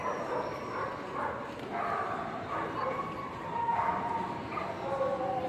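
A dog yipping and whining in short high calls, over steady crowd chatter in a large hall.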